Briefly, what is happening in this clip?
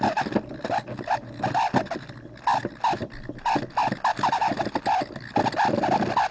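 A rock being rubbed by hand during polishing, giving quick, irregular squeaky scraping strokes.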